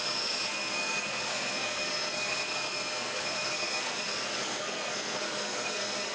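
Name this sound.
helicopter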